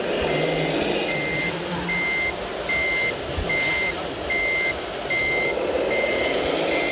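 Reversing alarm of a radio-controlled model truck's sound module: a single high-pitched beep repeating evenly a little over once a second, over a steady background din.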